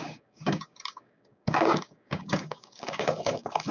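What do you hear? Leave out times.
Cellophane shrink wrap being torn off a sealed cardboard trading-card hobby box and the box being opened: crinkling plastic and cardboard rustles in irregular bursts.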